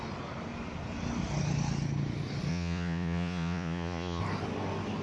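Road traffic passing: engines of motorcycles and cars going by, with a low engine drone that swells about one and a half seconds in and then eases off.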